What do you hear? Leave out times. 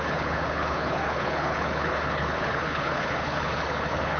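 Engines of vintage construction machinery, a cable-operated shovel excavator and the machines around it, running steadily as the shovel works gravel beside a truck.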